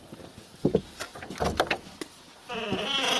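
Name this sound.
animal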